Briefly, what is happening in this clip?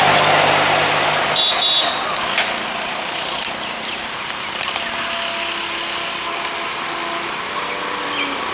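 Outdoor ambience of birds chirping.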